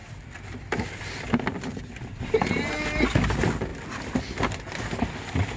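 Cardboard boxes and packaging being handled and shifted inside a metal dumpster: scattered knocks, scrapes and rustles throughout, with a brief vocal sound from one of the people about halfway through.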